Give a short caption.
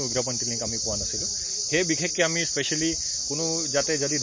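A steady, high-pitched insect chorus, crickets or cicadas, drones on unbroken under a man speaking.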